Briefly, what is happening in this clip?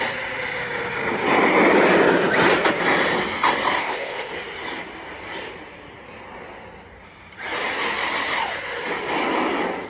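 Team Corally Kagama electric RC monster truck driving on asphalt on a 4S battery.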